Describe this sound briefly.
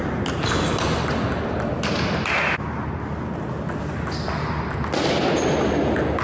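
Table tennis ball being hit back and forth in a rally, sharp ticks of ball on rackets and table at an uneven pace, ringing in a large hall.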